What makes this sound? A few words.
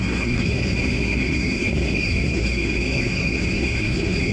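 footsteps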